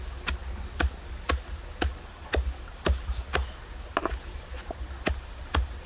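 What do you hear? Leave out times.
Wooden pestle pounding red chillies in a stone mortar.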